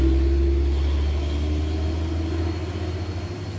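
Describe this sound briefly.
Hino tanker truck's diesel engine labouring slowly up a steep climb under load, a steady deep drone.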